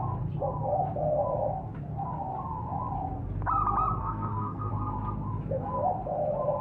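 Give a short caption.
Zebra doves (perkutut) cooing: repeated phrases of quick staccato notes, with calls at a higher and a lower pitch overlapping, over a low steady hum.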